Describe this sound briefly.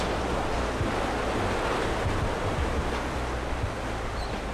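Steady rushing of wind and sea surf, with a few faint light clicks.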